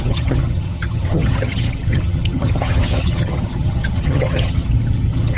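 Kayak paddling: paddle blades dipping into the water with small splashes, drips and trickles scattered through, over a steady low rumble.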